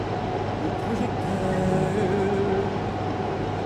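Steady background hum in a small room, with faint wavering tones from a distant voice about one and a half to two and a half seconds in.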